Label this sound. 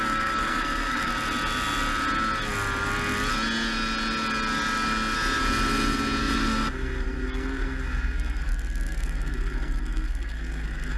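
snowmobile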